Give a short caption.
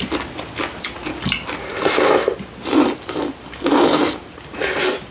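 Slurping of hot kalguksu (knife-cut wheat noodles) from bowls: several loud drawn-in slurps, with chewing and small clicks between.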